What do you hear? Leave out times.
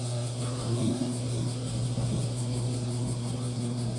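Insects chirping.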